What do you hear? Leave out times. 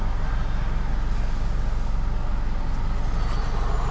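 Car engine idling, heard from inside the cabin as a steady low rumble.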